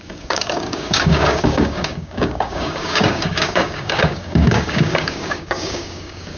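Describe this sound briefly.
Irregular clicks, knocks and rustling of Ethernet patch cables being handled, with RJ45 plugs pulled from and pushed into a router's ports.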